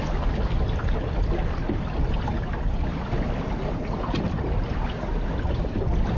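Water lapping and gurgling along the hull of a small wooden sailboat under sail, with steady wind noise on the microphone.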